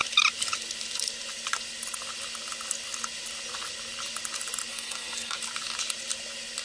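Screws being taken out of a sheet-metal case and the case being handled: faint scattered clicks and light scrapes, with brief squeaky scraping at the very start and a few sharper metal clicks.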